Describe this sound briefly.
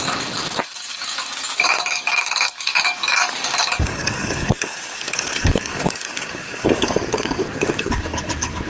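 Metal parts clinking and knocking as they are handled.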